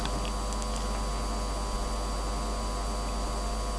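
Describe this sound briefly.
Steady electrical hum: a strong low drone with a buzz of many stacked steady tones above it and a faint high-pitched whine.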